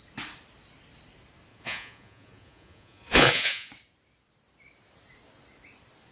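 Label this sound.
gunshot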